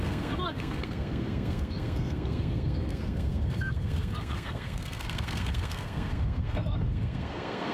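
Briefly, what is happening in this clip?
Wind buffeting the microphone over a steady outdoor rush of river water.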